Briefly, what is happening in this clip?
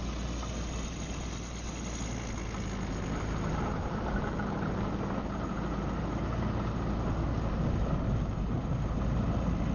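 Engine of a small tracked paddy tractor running steadily as it crawls through a wet rice field.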